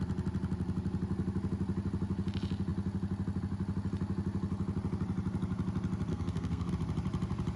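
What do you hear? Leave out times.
2013 Suzuki S40 Boulevard's 652 cc air-cooled single-cylinder engine idling steadily through a Delkevic slip-on exhaust with its baffle installed. It sounds comfortably loud, with an even pulse and no revving.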